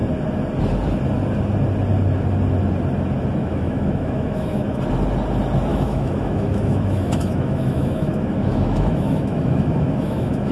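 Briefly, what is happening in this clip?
Heavy truck's diesel engine and road noise heard from inside the cab while driving slowly.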